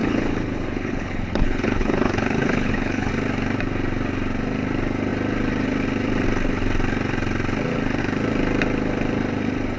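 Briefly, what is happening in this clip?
ATV (four-wheeler) engine running on a dirt trail.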